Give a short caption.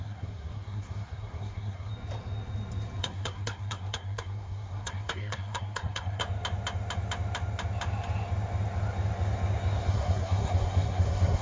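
HGMU30-R diesel-electric locomotive arriving and passing close by at slow speed.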